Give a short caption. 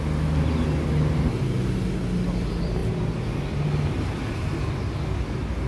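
City street traffic: cars going by on the road make a steady low rumble.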